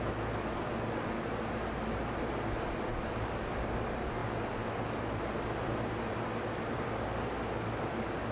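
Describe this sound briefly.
Steady rumble and hiss inside a Toei 10-300 series subway car.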